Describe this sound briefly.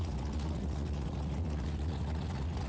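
Loud, steady low rumble of classic muscle-car engines idling and creeping forward in a line of cars.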